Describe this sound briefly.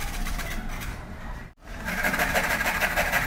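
A red onion being rubbed up and down a stainless-steel box grater: a quick, even run of scraping strokes.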